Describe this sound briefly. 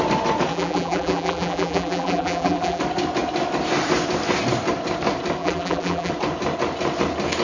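CNY E960 computerised embroidery machine stitching a design.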